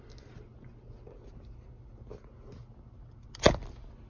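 Low steady hum with a few faint ticks, then a single sharp knock a little before the end.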